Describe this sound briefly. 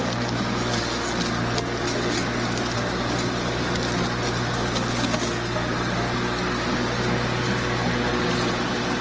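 Battery-powered walk-behind lawn mower running steadily as it is pushed through dry grass and weeds: a motor hum with the rush and crunch of cut grass.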